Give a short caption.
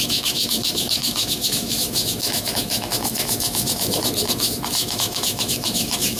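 Bristles of a facial cleansing brush, its motor dead and worked by hand, scrubbing hard over wet, soapy skin.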